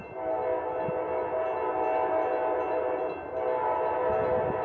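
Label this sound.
train horn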